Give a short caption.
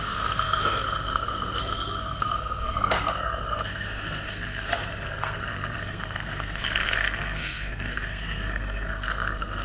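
High-speed dental drill whining during a cavity filling.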